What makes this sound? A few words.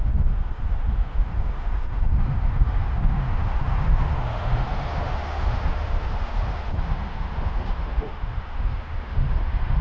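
wind noise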